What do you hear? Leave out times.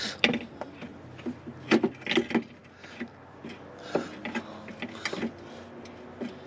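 Irregular metal knocks, clunks and scraping as a shock absorber is worked up into the strut mount of a 2009 Ford Focus, its top studs being lined up with the mounting holes.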